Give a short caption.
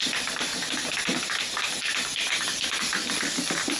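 Paint being sprayed: a long, steady hiss that breaks off briefly a few times.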